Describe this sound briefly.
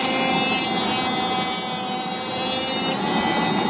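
Electric nail drill running, its bit grinding down the length of an artificial gel nail. A steady motor whine with a rasping grind, the pitch wavering as the bit bears on the nail. It eases off briefly a few times as the bit lifts.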